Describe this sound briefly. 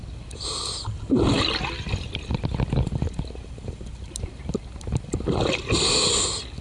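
A scuba diver's regulator breathing underwater, played at double speed.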